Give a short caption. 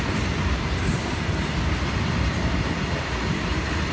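Loaded wagons of a long freight train rolling past close by, their wheels clattering over the rail joints in rhythmic bursts.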